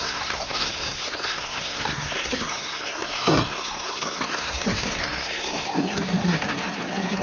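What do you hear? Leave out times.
A fast stream of water from a pipe spout pouring into a plastic jerrycan, splashing as the can fills; the flow is strong from accumulated rainwater.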